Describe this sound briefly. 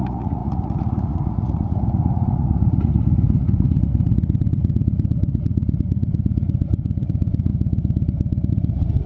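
Motorcycle engine under way with a few quick dips in pitch.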